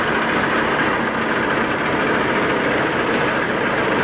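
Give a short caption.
Heavy diesel semi-truck engine idling steadily.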